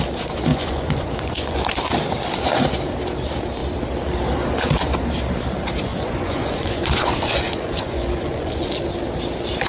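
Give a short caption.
Hands working model-making materials and tools: irregular small clicks and taps with brief crinkling.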